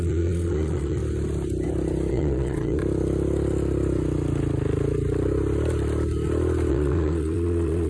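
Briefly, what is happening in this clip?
Honda TRX250EX quad's single-cylinder four-stroke engine running under way as it is ridden, its pitch rising and falling with the throttle.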